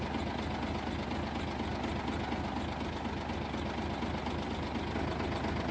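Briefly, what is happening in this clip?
Dump truck's diesel engine running steadily at idle, close up, to build air pressure in the brake system after the compressor's safety valve has been opened several turns.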